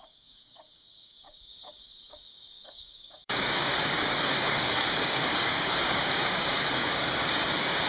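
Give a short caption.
A hen clucking in short calls while her chicks peep.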